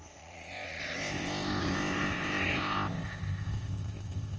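Dirt bike engine under hard throttle, growing louder for about three seconds on the run-up to a jump, then cut off abruptly as the throttle closes at takeoff. A short throttle blip follows near the end.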